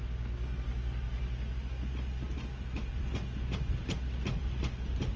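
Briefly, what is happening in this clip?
Bulldozer's diesel engine running with a steady low drone.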